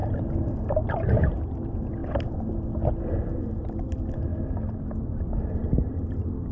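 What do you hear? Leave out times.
Underwater ambience picked up by a camera in its waterproof housing.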